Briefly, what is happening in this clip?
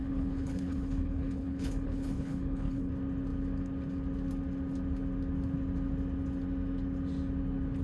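Diesel multiple unit heard from inside the carriage: the underfloor diesel engine and running gear give a steady hum over a deep rumble.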